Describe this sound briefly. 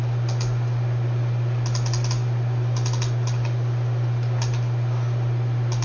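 Typing on a computer keyboard over a steady low hum.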